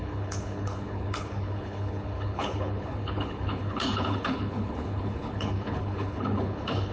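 Irregular clicks and taps of plastic parts being handled and fitted onto the top of a hydrofacial machine's column, the sharpest about three and a half seconds in, over a steady low hum.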